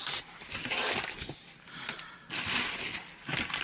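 Brown packing paper and plastic wrap rustling and crinkling as they are pulled back inside a cardboard box, easing off about halfway through, then a fresh burst of crinkling.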